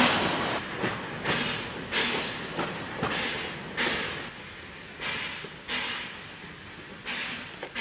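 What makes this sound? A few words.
steam locomotive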